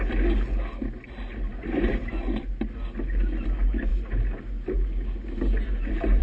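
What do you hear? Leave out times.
Wind buffeting the microphone, with water splashing and slapping against the hull of a boat moving through choppy water in irregular bursts.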